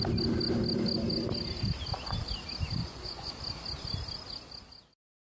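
A cricket chirping in even high pulses, about five a second, with a few faint clicks, fading out and stopping a little after four and a half seconds in.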